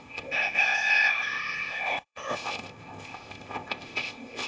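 A rooster crows about half a second in, one long call that cuts off suddenly. Short crunches of biting and chewing on a raw banana leaf stalk follow.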